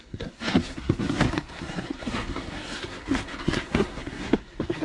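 Foam sleeping mat being handled and unrolled across a tent's plastic tarp floor: irregular rustling and crinkling of plastic and foam throughout.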